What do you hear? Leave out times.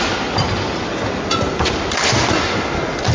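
Badminton racket strokes on a shuttlecock during a rally.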